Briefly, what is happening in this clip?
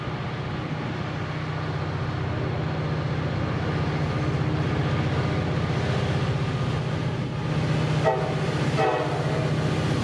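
Two EMD SD40-2 diesel locomotives, each with a 16-cylinder two-stroke engine, approaching under power. Their roar grows louder as they near.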